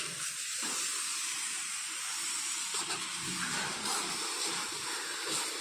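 High-pressure washer jet hissing steadily as it sprays water onto a big baler's metal panels and tyres to wash off field mud. A faint low hum runs underneath.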